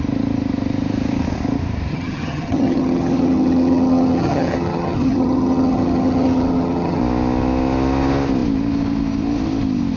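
Yamaha WR155R's single-cylinder engine pulling away under throttle: its pitch climbs, dips sharply at a gear change about four and a half seconds in, climbs again, then drops back and falls away as the throttle eases near the end.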